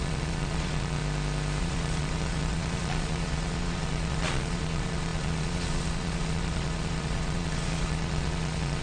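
Steady electrical hum, one unchanging low tone with several higher tones above it, in a silent room. A faint single tick comes a little before halfway through.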